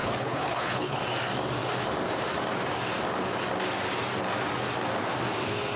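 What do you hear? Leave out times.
Scania R560's 16-litre V8 diesel running through tall straight chrome exhaust stacks: a loud, steady rumble with repeated sharp crackles.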